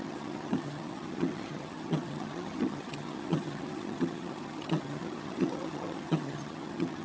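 Dull knocks repeating very evenly, about three every two seconds, over a steady faint hiss.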